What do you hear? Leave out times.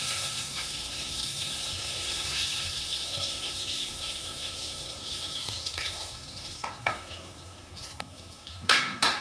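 Hot cooking oil sizzling in a wok after frying a whole milkfish (bangus), the hiss slowly fading.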